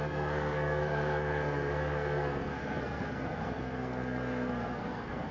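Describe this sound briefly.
Kawasaki Z1000's inline-four engine through an aftermarket 4-into-1 exhaust, heard from on the moving bike.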